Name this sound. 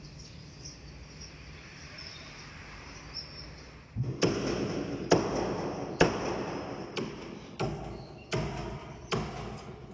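hammering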